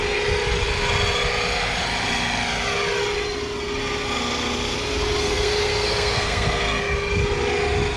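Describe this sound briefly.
Radio-controlled scale MD 520 helicopter in flight: its rotor noise is mixed with a steady turbine-like whine played by an onboard Aerosound sound module. It grows louder.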